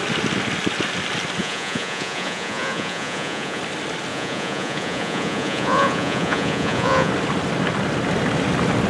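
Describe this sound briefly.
Car rolling slowly along an unpaved park road, its tyres and the road making a steady noise inside the cabin.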